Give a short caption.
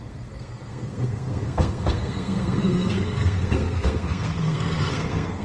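Hiroshima Electric Railway Green Mover low-floor tram passing close by on street track.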